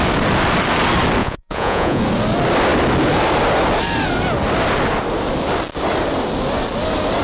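Armattan F1-4B FPV quadcopter's Cobra 2204 2300kv motors on 4-inch tri-blade props, whining and rising and falling in pitch with the throttle, under a steady rush of prop wash and wind on the onboard camera's microphone. The audio cuts out for a moment about one and a half seconds in.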